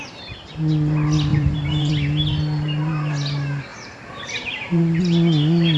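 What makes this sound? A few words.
drone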